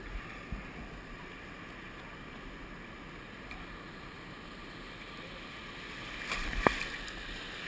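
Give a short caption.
Muffled rush of breaking surf and whitewater heard through a waterproof action-camera housing. A few sharp knocks and splashes break through.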